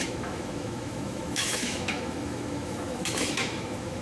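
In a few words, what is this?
wok spatula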